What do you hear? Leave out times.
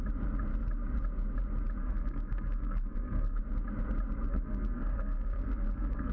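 Steady wind rumble on a bike-mounted GoPro's microphone, with tyre and road noise, as a road bike rides along at speed.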